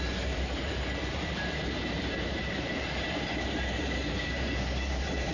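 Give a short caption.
Metra commuter train passing close by.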